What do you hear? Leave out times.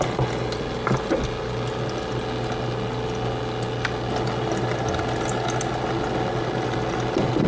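A toy play sink's small electric pump runs with a steady hum while water streams from its faucet into the plastic basin.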